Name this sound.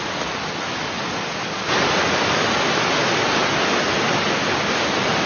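rain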